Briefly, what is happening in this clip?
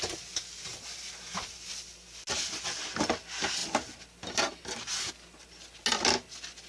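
Scattered knocks and clatter at a kitchen sink.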